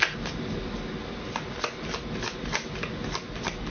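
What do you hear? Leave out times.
A tarot deck being shuffled by hand.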